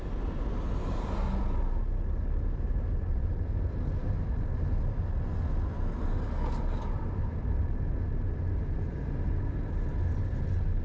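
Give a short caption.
Car driving on town streets, heard from inside the cabin: a steady low rumble of engine and tyres, with a few brief swells as other traffic passes and the engine note shifting pitch late on.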